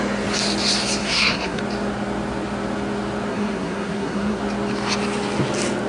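A felt-tip marker scratching on paper for about a second, near the start, over a steady low electrical hum in a small room. A short falling squeak comes just before the scratching, and a couple of faint ticks come near the end.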